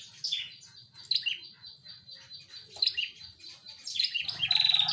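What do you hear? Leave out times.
Female red-headed prenjak (tailorbird) calling.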